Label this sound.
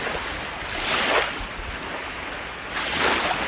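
ocean waves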